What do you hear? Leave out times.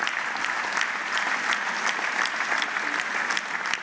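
Audience applauding.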